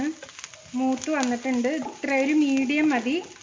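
Onions and green chillies sizzling in oil as a spatula stirs them in a nonstick frying pan, under a woman's voice in phrases with short pauses.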